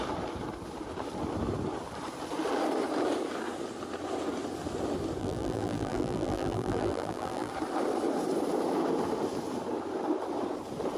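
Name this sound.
snowboard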